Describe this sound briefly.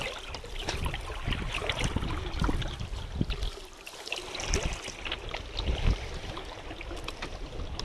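Water splashing and lapping against the hull of a small sailboat under sail, with uneven gusts of wind buffeting the microphone.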